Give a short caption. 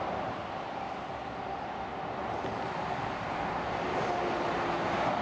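Continuous motorway traffic: lorries and cars passing with tyre noise and diesel engine sound that swell and fade as each vehicle goes by.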